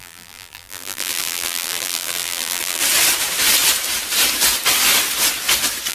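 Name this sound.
leaves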